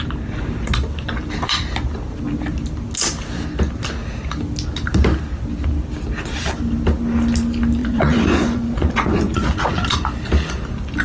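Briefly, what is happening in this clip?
Gummy candy being chewed with open-mouthed smacking: wet lip and tongue clicks scattered irregularly, a few of them much louder and sharper. A faint low hum runs underneath and swells now and then.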